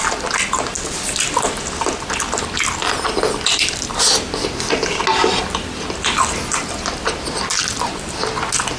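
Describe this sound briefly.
Close-miked eating: wet chewing and biting of a sinewy beef meatball in chili sauce and a crisp fried piece.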